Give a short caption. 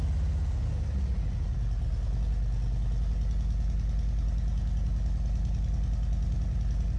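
Motorcycle engine idling through freshly fitted Drag Specialties 4-inch black slip-on mufflers, with a deep exhaust note.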